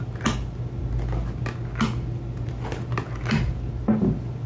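Tarot cards being laid down one at a time on a table: a handful of sharp, short card taps, the loudest about a half, two and three and a half seconds in.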